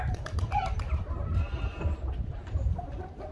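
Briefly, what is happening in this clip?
Rooster crowing.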